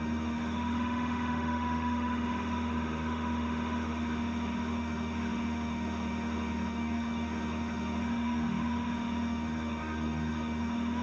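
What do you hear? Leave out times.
HobbyZone Super Cub RC plane's electric motor and propeller running steadily in cruising flight, heard close up from on board the airframe: an even hum with a thin high whine, holding the same pitch.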